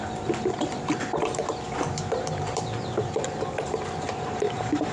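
A metal spoon stirring a wet bread, milk, cheese and egg batter in a plastic bowl, knocking and clicking against the bowl irregularly, about two or three times a second.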